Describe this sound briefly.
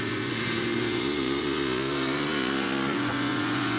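KTM Duke 390's single-cylinder engine through a de-catted (NOCAT) exhaust, revving hard under acceleration. Its pitch climbs and drops sharply several times as the bike is ridden through bends and along a straight.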